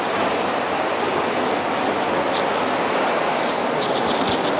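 Steady background hubbub of a busy indoor shopping mall, with a few faint ticks about three and a half seconds in.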